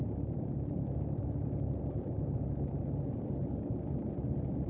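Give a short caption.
A heavy truck's Cummins diesel engine running steadily, heard from inside the cab as the truck drives at low speed.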